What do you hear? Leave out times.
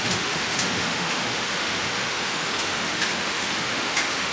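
Steady rain shower falling, with scattered nearby drops landing as sharp, irregular ticks.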